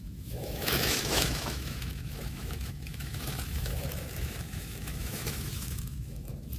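Crinkling, rustling handling noise with small crackles while mushrooms are being picked. It is loudest about half a second in, then quieter and irregular.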